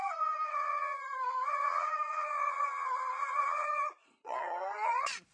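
Husky howling: one long howl held about four seconds, wavering slightly in pitch, then after a short break a second, rising howl. Near the end a short burst of other noise cuts in.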